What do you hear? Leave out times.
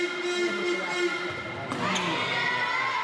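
A handball bouncing on a sports hall floor as players dribble, heard through shouting voices that echo in the large hall.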